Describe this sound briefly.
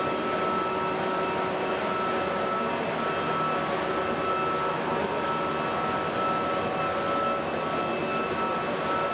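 Radio-controlled scale model helicopter hovering, its motor and rotors making a steady whine that holds an even pitch.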